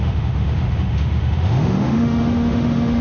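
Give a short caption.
Drag car engine revving in two sharp rises and falls.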